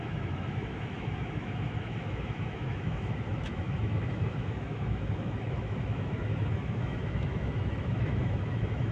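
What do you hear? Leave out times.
Engine and road noise heard from inside a moving vehicle's cabin: a steady low rumble.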